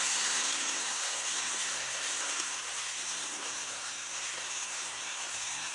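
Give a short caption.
Model trains running on the layout's track.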